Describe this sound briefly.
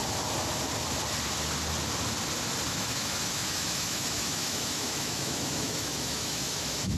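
Strong, gusty wind rushing through palm trees as a cumulonimbus storm cloud passes, a steady noise of wind and thrashing fronds.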